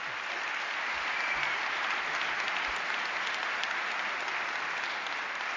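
Audience applauding, swelling about half a second in and tapering off near the end.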